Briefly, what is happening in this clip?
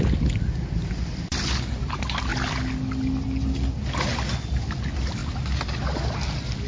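Reeds rustling and shallow marsh water sloshing as a person wades into a reed bed and reaches into the water. Wind buffets the microphone throughout, with a steady low rumble.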